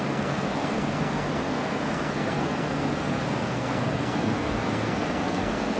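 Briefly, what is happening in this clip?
River whitewater rushing over rocks in a small rapid: a steady, even rush of water.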